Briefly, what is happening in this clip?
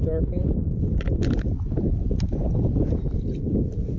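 Strong wind buffeting the microphone: a loud, continuous low rumble, broken by scattered short clicks and knocks.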